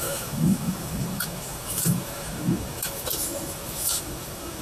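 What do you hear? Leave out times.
Marigold stems being picked by hand: faint, scattered sharp snaps, about a dozen.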